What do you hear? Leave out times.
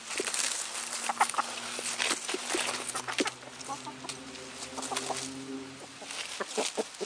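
A small flock of free-ranging chickens clucking softly as they forage.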